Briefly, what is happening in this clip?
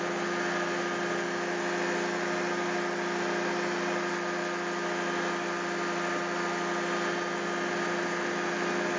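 Powered parachute's engine and propeller running steadily in flight, a loud drone with several steady tones.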